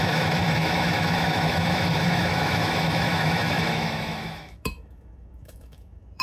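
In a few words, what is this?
blender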